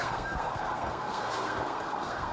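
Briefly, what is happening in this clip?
Emergency vehicle siren.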